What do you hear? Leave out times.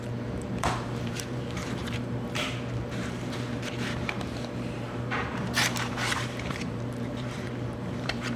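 Soft rustling of parchment paper and a paper plate as raw fish fillets are handled and laid onto a lined baking sheet.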